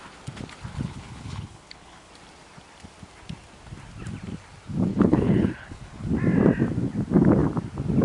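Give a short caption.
A horse moving on a soft arena surface.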